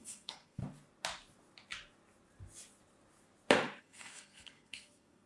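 Hands patting and pressing kinetic sand flat in a plastic tray: a scatter of soft pats, rubs and small clicks, with one sharper knock about three and a half seconds in.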